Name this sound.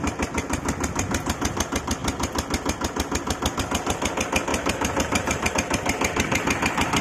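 diesel engine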